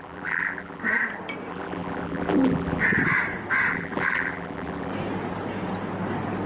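A bird calling in about six short calls, two close together near the start, then a quicker run of four a couple of seconds later.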